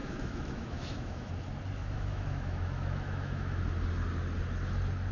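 Steady low rumble with a steady hiss above it, and one brief high chirp about half a second in.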